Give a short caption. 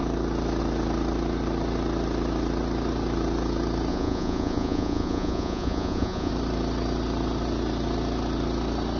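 Woodland Mills HM126 portable bandsaw mill's 14 hp gas engine running at a steady pitch while the band blade cuts a board from a Douglas fir log.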